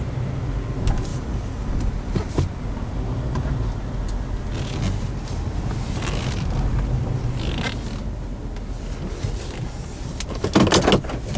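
Low steady rumble of a GMC SUV heard inside the cabin as it rolls slowly to a stop. About ten and a half seconds in come several loud clicks and knocks from inside the cab.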